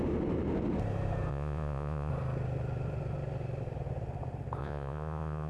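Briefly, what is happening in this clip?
A Honda VTR250's V-twin engine running steadily as the motorcycle rolls along at low speed.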